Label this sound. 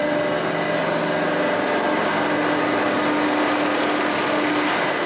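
ride machinery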